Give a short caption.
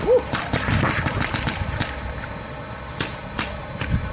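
Several paintball markers firing rapid strings of pops.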